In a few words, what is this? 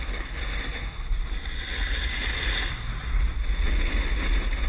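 skiing wind noise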